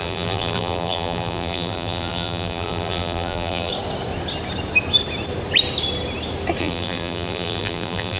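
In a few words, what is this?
bird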